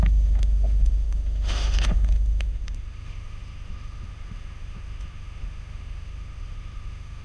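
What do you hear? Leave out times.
Underwater camera audio first.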